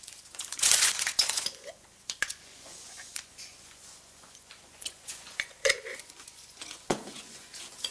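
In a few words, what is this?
wrapping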